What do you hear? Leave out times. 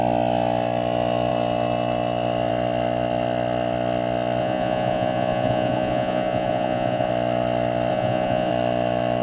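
Portable electric tyre-inflator air compressor running steadily, pumping air through a fitted tyre valve into a dry-powder fire extinguisher to re-pressurise it. Its motor buzz holds one even pitch.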